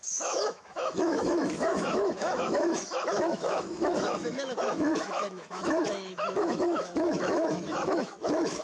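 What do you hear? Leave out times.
Large black Romanian Raven Shepherd dogs (ciobănesc corb) barking over and over at the fence, the barks coming close together with only short pauses.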